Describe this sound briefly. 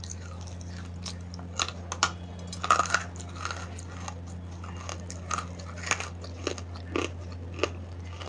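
Dry lumps of edible clay bitten and chewed.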